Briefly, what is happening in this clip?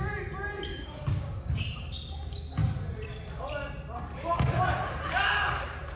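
Volleyball being struck and bouncing on a hardwood gym floor, sharp slaps ringing through a large hall.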